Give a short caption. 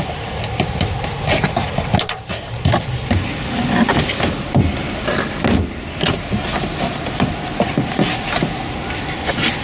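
Irregular clicks, knocks and rattles of hands and tools working on a Scion tC's plastic interior trim panels, with a socket ratchet turned on a trim bolt.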